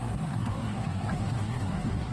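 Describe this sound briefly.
Pot of hot-pot broth boiling on an induction hob, over a loud steady low hum.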